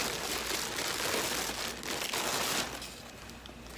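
Plastic bag crinkling and rustling as a garment is unwrapped from it, dying down after about three seconds.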